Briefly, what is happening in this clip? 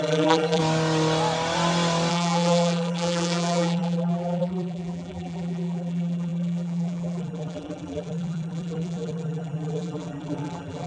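Off-road Suzuki Jimny's engine revving hard under load as it pushes through a deep muddy water crossing.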